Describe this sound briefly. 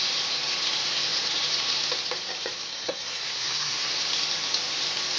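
Sliced onions sizzling as they fry in oil in a pan, stirred with a wooden spatula.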